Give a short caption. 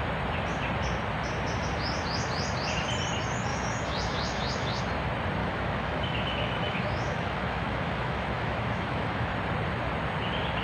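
Outdoor forest ambience.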